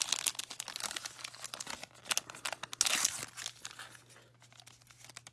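Small paper wrapper being crinkled and torn open by hand: a dense run of crackles and rustles, loudest a little after two and a half seconds in, then quieter and sparser.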